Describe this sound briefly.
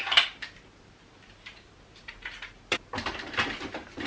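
Plastic pushchair adapters and a bassinet being fitted onto a pushchair frame.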